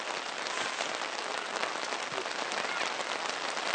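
Steady patter of rain: a continuous hiss dotted with many small drop ticks.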